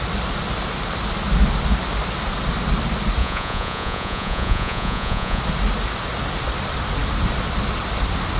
Soundscapes > Nature
Medium Rain 2 - July 2025
Definitely heavier than the last recording, but I wouldn't call this [i]heavy[/i] rain. Either way, still recorded with an iPhone XR.